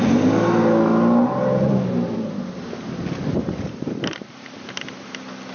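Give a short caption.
A car engine running close by.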